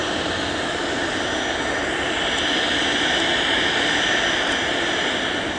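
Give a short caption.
Cessna 680A Citation Latitude business jet's twin turbofan engines running at low taxi power.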